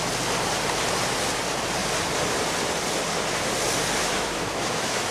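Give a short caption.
Wind buffeting the microphone and water rushing past the hull of a fishing boat under way, with a low steady engine hum underneath.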